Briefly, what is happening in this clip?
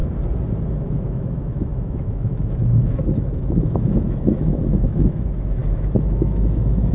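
Car interior driving noise: a steady low rumble of engine and tyres on the road, with the engine note rising a few times as the car speeds up.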